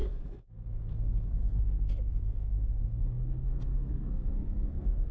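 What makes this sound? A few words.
car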